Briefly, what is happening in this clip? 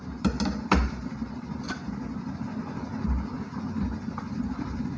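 Kitchen knife chopping king oyster mushrooms on a plastic cutting board.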